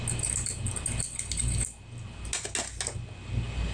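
Metal pipe tool scraping inside a tobacco pipe's bowl, chipping out a lump of hard carbon cake: a run of small scratches and clicks, with a few sharper metallic ticks near three seconds in.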